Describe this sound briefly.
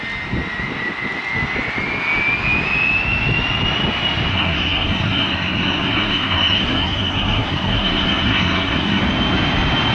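Boeing 737-400's CFM56 turbofan engines spooling up to takeoff thrust.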